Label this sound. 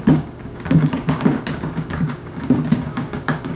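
food container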